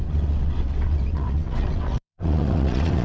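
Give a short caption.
Hunting vehicle's engine running and rumbling as it drives over a dirt track, heard close up from a camera mounted on the vehicle.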